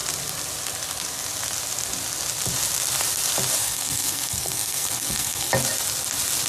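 Oil sizzling steadily in a non-stick wok as soya meat chunks, sliced onion and chopped spring onions sauté, with a wooden spatula scraping through the food and knocking on the pan a few times in the second half.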